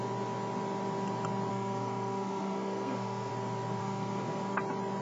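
Steady electrical hum with a faint hiss, and two short clicks, the sharper one about four and a half seconds in; the clicks fit mouse clicks as map layers are switched off in the software.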